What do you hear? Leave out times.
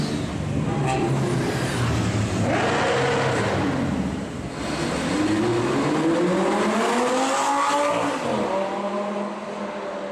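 Superbike and supercar engines revving and accelerating through city streets, one after another, the engine notes repeatedly climbing and dropping back as each gear is run up and the vehicles pass.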